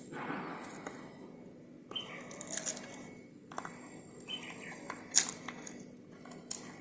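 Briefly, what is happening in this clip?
Knife clicking and scraping against a steel plate as squares of soft barfi are cut and lifted out, in scattered light taps at irregular moments over a faint steady hum.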